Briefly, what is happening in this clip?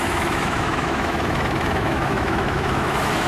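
Eurocopter AS350 single-engine helicopter hovering with an external load slung on a long line: loud, steady rotor noise and engine hum.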